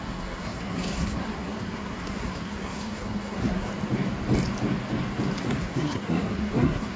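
Thin plastic sheet crinkling and rustling as it is peeled off a baked cake by hand, busier from about three and a half seconds in. A steady low hum sits underneath.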